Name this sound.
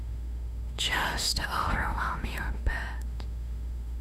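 whispering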